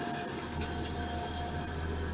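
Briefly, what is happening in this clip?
Wheeled asphalt paver running at close range: steady diesel engine noise with a constant high whine from the machine.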